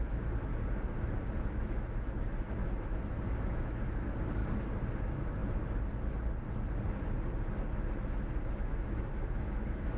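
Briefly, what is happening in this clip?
Steady running noise of a car on a highway, engine and tyre hum.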